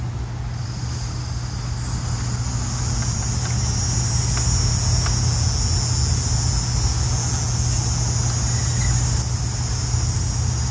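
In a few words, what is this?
insect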